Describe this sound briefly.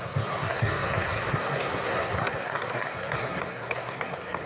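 Audience applauding.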